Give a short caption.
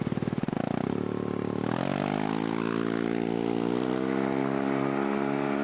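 Yamaha TMAX 530 scooter's parallel-twin engine pulling away.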